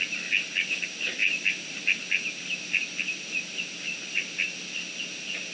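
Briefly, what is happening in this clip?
Young ducks peeping.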